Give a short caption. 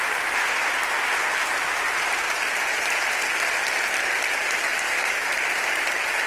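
A large audience applauding.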